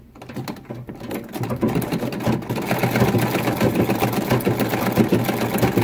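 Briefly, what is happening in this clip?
Antique Singer treadle sewing machine stitching a strip of fabric.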